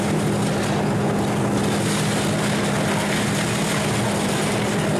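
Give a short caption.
Volvo EC290C excavator's diesel engine running steadily under load during demolition, with bricks and roof debris crashing and rattling down at intervals.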